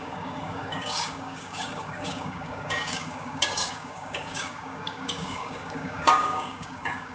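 Metal slotted spatula stirring and scraping thick chilli paste around a metal wok, with irregular scrapes and clinks against the pan, the loudest clink about six seconds in. Under it, a low steady sizzle of the sambal paste cooking.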